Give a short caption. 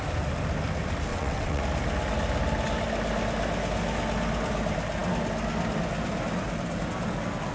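Engine of a 1938 Chevrolet Master DL fire truck running as the truck pulls away and drives past.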